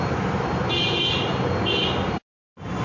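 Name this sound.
traffic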